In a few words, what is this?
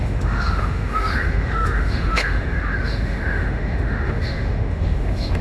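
crow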